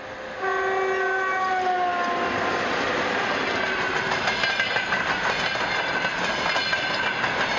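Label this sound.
freight train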